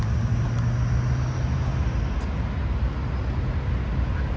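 Outdoor city ambience: a steady low rumble of traffic, with a vehicle engine hum that fades away about two seconds in.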